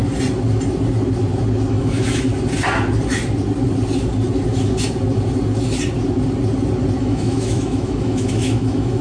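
Kitchen knife slicing a green bell pepper on a wooden cutting board: soft, irregular cuts about every half second to a second, one a little sharper about two and a half seconds in, over a steady low hum.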